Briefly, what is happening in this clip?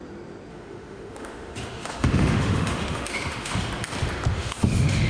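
Table tennis rally.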